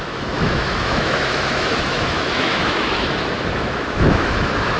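Ocean surf washing through the shallows, with wind buffeting the microphone; a short louder rush about four seconds in.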